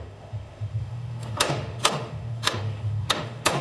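Parking brake pedal and release mechanism of a 1964 Chevrolet Impala wagon being worked by hand, giving about seven sharp metallic clicks at uneven intervals as the ratchet and linkage engage and release. A steady low hum runs underneath.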